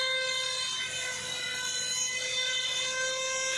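Mobile crane lifting a heavy marble statue, giving off a steady, siren-like high-pitched whine that holds one pitch throughout.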